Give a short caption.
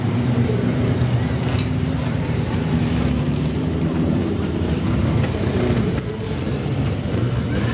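Banger racing cars' engines running and revving continuously as they race.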